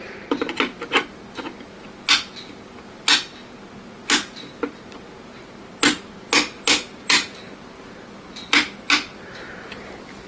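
About ten sharp clicks at irregular intervals as a screwdriver tip is touched to the input of a rebuilt vacuum-tube amplifier, a quick test of whether the amplifier responds.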